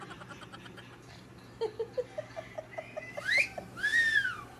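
Hotel whirlpool tub with its jets running, a steady hum and churning water. About two seconds in a person laughs in a quick run of short notes, then two high gliding whoops follow, one rising and one rising-and-falling.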